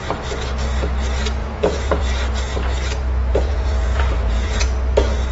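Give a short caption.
400-grit wet/dry sandpaper wrapped around a wooden dowel rubbing back and forth along the inside curve of a spoon knife's blade, sharpening it. The strokes are short, quiet scrapes with small clicks at irregular intervals.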